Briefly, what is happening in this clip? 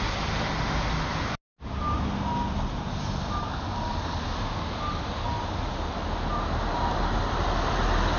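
City and coach buses driving past at close range, their diesel engines rumbling low and heaviest as each one passes.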